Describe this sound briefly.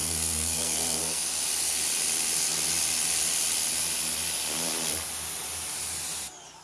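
Greenworks 2000 psi electric pressure washer running: a steady motor hum under the loud hiss of the water jet hitting the boat.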